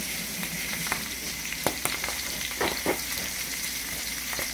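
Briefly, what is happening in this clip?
Halved Brussels sprouts frying in a skillet of hot oil: a steady sizzling hiss with scattered sharp pops and clicks.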